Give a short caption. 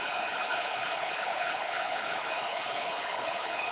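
Handheld blow dryer running steadily on its cool setting: an even rush of air with a thin, steady high whine from the fan motor.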